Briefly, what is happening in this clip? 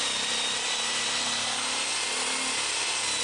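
Electric drill with a rotary sanding attachment running continuously against wood: a steady rasping hiss under a high motor whine.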